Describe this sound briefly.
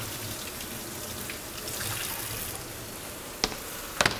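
Thick steaks sizzling steadily in a hot cast-iron skillet while they sear, with a few short clinks and knocks of kitchen utensils and dishes.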